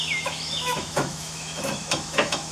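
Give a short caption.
Scattered light knocks and clunks as the radiator support bar of a 2015 Chevrolet Silverado is tugged and worked by hand; it is still held by something and will not come free.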